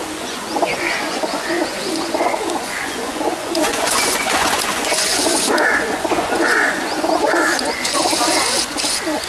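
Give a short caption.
Domestic pigeons cooing, several birds calling over and over.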